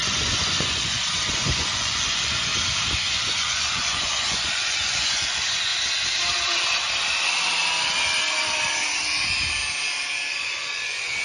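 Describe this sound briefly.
Steady loud hiss of compressed air from a pneumatic hand tool running off an air hose.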